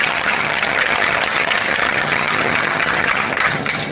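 Audience applauding, a dense mass of clapping that thins out near the end.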